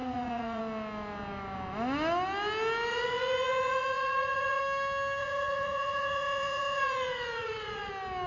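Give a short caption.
Federal Signal Model 2 single-tone chopper siren sounding its Attack signal.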